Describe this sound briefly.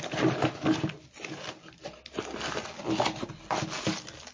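A cardboard parcel being unboxed: a box cutter slitting the packing tape and the cardboard flaps pulled and handled, in irregular bursts with sharp clicks.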